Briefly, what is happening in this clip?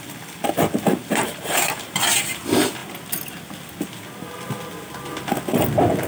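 Kitchen knife cutting through green bell peppers and knocking on a stainless-steel plate.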